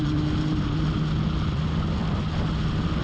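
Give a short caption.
Race car engine running at a steady, unchanging pitch for the whole stretch, with an even rush of noise over it.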